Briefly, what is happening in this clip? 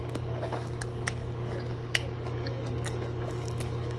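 A person biting into a whole pickle coated in cornstarch and chewing it, with scattered small crunches and clicks. A steady low electrical hum runs underneath.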